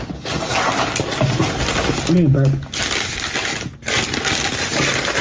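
Paper food wrappers and a cardboard takeout box crinkling and rustling as they are handled. A single short word is spoken about two and a half seconds in.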